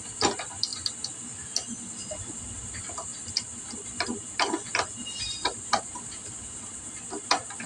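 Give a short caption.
Scattered light metallic clicks and taps of a GY6 50cc scooter engine's cam chain, camshaft sprocket and rocker parts being handled by hand while the chain is re-seated on the sprocket, which sat about a tooth off top dead center.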